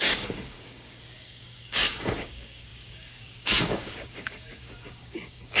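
Aerosol can spraying foam in four short bursts, about two seconds apart.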